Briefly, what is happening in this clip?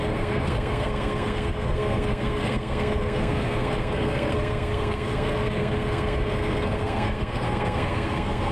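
NZR Da class locomotive's EMD 567 diesel engine running steadily under power while hauling its train, heard from on board.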